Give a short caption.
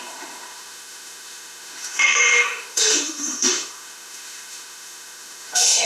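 A spoon stirring chopped vegetables in an aluminium cooking pot, in a few short bursts of scraping and clattering against the pot.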